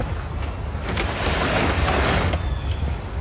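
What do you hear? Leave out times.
Insects chirring steadily in woodland, a continuous high buzz.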